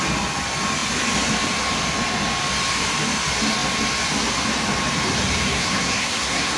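Steady rushing background noise with a faint steady high tone through it, unchanging throughout.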